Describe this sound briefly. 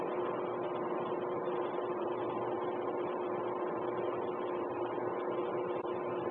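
A steady hum of a few held tones over an even hiss, unchanging.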